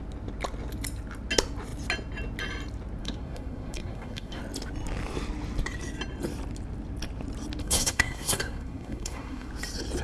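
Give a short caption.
Close-up eating sounds: chewing ginseng chicken soup (samgyetang), with chopsticks and a metal spoon clinking against the pots, in short scattered bursts over a steady low room hum.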